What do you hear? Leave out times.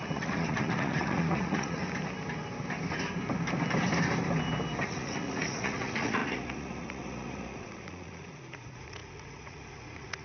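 Sumitomo crawler excavator's diesel engine running while it moves on its steel tracks, with the tracks clattering.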